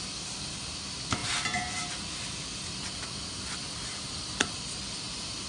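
Steady hiss of an Instant Pot letting off steam while it steams dumplings, with a light clink that rings briefly about a second in and a short tap near the end.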